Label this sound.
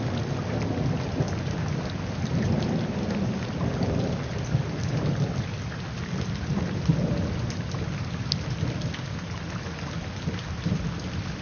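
rain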